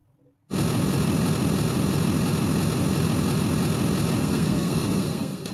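Pink-noise test signal played through a loudspeaker for a timed Smaart transfer-function measurement of its new high-pass and EQ preset. It switches on abruptly about half a second in as a loud, steady hiss and drops a little in level near the end.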